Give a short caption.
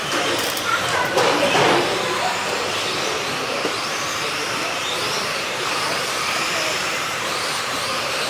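Several electric RC touring cars racing on an indoor carpet track: a steady high whine of motors rising and falling as the cars pass, in a reverberant hall, with a few sharp knocks along the way.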